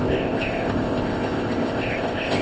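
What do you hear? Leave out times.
Passenger train running, heard from an open carriage window: a steady rumble and clatter of wheels on the rails as it runs close past another train on the next track.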